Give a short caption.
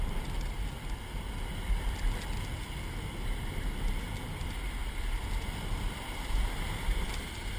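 Wind buffeting the microphone over the steady wash of small breaking surf.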